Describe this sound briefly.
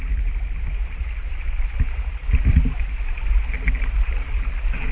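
River water flowing and sloshing around a person wading, over a steady low rumble.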